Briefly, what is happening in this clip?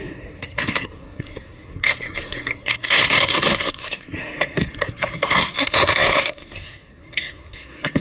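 Tortilla chips being crushed under an enamelware mug pressed and ground into an enamel bowl, in several bouts: crunching and scraping, with the metal ringing and clinking.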